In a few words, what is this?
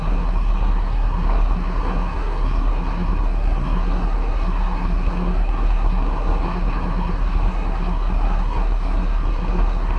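aircraft engine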